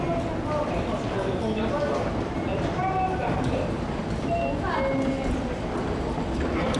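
Indistinct voices of people talking in a busy station, with footsteps and a few sharp clicks near the end.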